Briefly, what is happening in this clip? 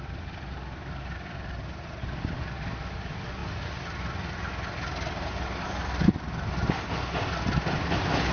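CC201 diesel-electric locomotive hauling a passenger train approaches and passes, its diesel engine rumble building steadily.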